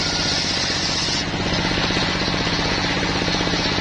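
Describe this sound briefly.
Portable circular sawmill run by a stationary diesel engine: the engine runs steadily while the large blade rips wadang planks.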